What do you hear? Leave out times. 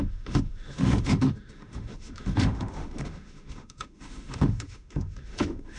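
Irregular clicks, dull knocks and rubbing as a plastic ring nut is turned off the back of an RV shower faucet by hand, the hand and fitting bumping against the wooden wall panel.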